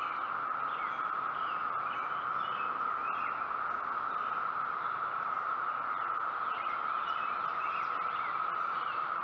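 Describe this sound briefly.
Chorus of 17-year periodical cicadas: one steady, unbroken high drone. Scattered short bird chirps sound over it.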